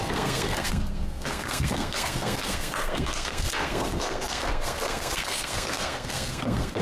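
Paper documents being handled on a tabletop: pages rustling and flipping as a thick folder is leafed through, with many short taps and dull thumps of folders and envelopes on the table.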